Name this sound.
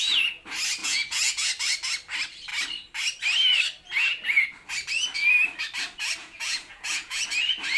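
drongo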